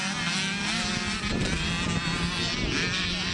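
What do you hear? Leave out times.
Several small youth motocross bikes racing, their engines buzzing and revving up and down in pitch as the riders work through the track.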